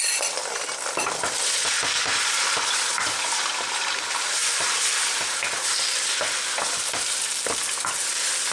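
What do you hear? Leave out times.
Butter sizzling in a hot nonstick frying pan.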